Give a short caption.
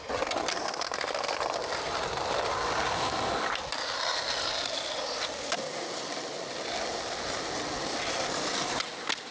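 Skateboard wheels rolling on pavement, over and over, broken by sharp pops and clacks of the board's tail and trucks striking the ground as tricks are done.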